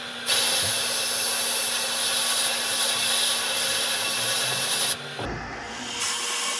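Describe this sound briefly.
Sandblasting in an abrasive blast cabinet: a steady high hiss of blast media blown from the gun nozzle onto small rusty metal toy truck parts.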